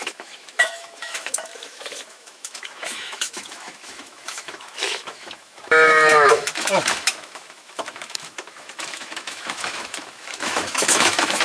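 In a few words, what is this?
livestock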